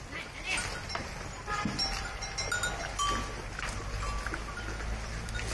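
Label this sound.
animal calls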